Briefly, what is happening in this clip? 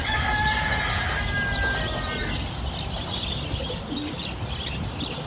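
Mixed farmyard fowl calling.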